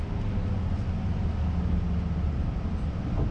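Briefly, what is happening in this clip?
Inside a city bus on the move: a steady low drone of the drivetrain with road noise under it, and a faint whine that rises in pitch several times as the bus speeds up.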